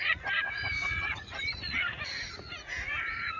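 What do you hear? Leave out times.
A flock of waterbirds gathered for food, calling over one another without a break: many short, overlapping squawks and cries from gulls and geese.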